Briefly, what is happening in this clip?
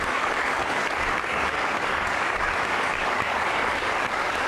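Audience applauding: a steady, unbroken round of clapping.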